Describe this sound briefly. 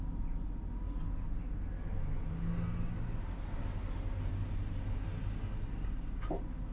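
Siemens Combino tram running, heard from the driver's cab: a steady low rumble of motors and wheels on the rails.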